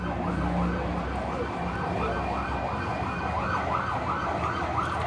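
A siren warbling rapidly, its pitch sweeping over and over about three times a second.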